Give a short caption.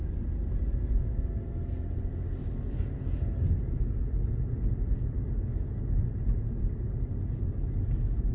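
A car driving at low speed, heard from inside the cabin.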